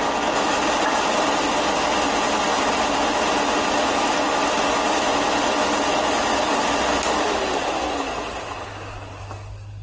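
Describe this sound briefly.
A WEN 4 x 36 inch belt and 6 inch disc sander running.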